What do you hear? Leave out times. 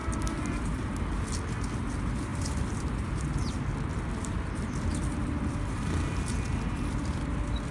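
Eurasian tree sparrows pecking grains off a wooden bench: many light, quick clicks of beaks on the planks.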